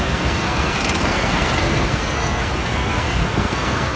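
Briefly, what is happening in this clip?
Road traffic heard from inside a car at an intersection: a steady low rumble of engines and tyres.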